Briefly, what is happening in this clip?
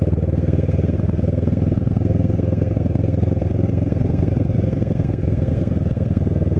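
Kawasaki Ninja 650R's parallel-twin engine ridden at low speed.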